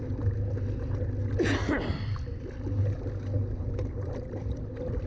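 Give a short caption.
Kayak moving across choppy water: water washing along the hull under a steady low hum.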